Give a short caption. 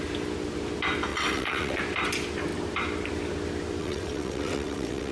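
Metal spoons clicking and scraping against balut eggshells and dishes while eating.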